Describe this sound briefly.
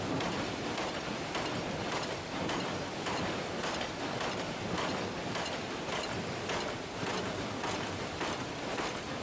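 Automatic power press stamping small steel hinge parts.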